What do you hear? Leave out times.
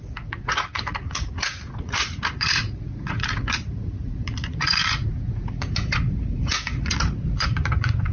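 Toy ambulances clicking and knocking against each other and the cardboard box as they are handled.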